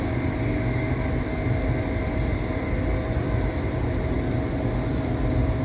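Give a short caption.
Passenger train heard from inside the carriage: a steady low rumble with a constant hum over it.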